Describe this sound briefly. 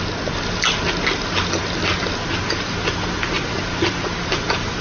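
A person chewing a mouthful of cooked sweet potato leaves: faint, irregular small clicks and smacks, over a steady low hum.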